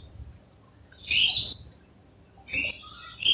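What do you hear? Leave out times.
Small birds chirping in the background: a handful of short, high calls scattered through, with quiet between them.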